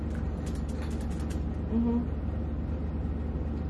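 Chewing of crispy fried frog legs, a run of short crisp clicks in the first second and a half, over a steady low hum.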